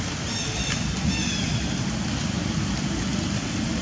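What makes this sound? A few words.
ambient noise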